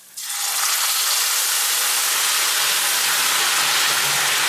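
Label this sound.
frying pan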